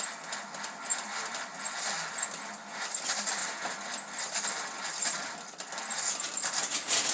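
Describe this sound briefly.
A few scattered clicks and short rattling bursts.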